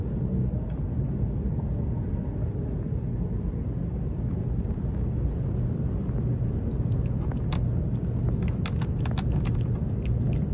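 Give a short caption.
A cat crunching a dry treat.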